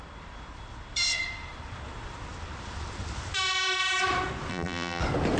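Electric passenger train sounding its horn as it approaches: a short, high toot, then a longer, louder and lower blast of about a second. In the last second the train reaches the microphone and rushes past with a loud rumble and clicking wheels over the rail joints.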